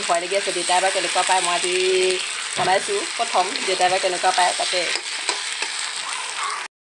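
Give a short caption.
Pieces of meat sizzling as they fry in a blackened iron kadai, stirred with a spatula that scrapes repeatedly against the pan.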